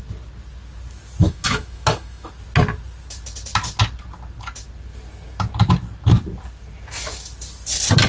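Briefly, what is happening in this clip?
Scattered light clicks and taps from a smartphone and its power cable being picked up and handled.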